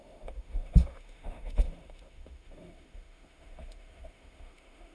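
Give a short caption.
Muffled underwater noise picked up by a camera hung on a rope in the water.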